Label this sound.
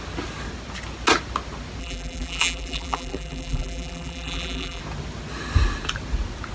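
hand taps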